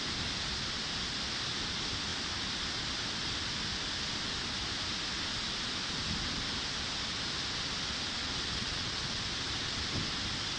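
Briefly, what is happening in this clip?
River water rushing steadily over a concrete weir, a dense even hiss, with an uneven low rumble underneath.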